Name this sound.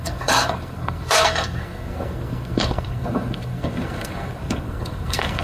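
meter socket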